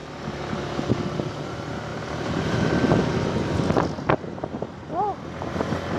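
Small motorcycle engine running while the bike is ridden along a road, with wind noise on the microphone.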